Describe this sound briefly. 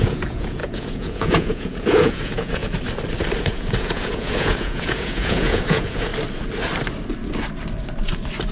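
Handling noise: rustling and scraping as a backpack is moved and a tablet in a fabric folio case is opened and set on a plastic cooler.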